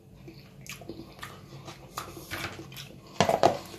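Plastic food tubs handled on a wooden cutting board: faint scattered ticks and taps, then a louder clatter of knocks near the end as a reused margarine tub is picked up and moved.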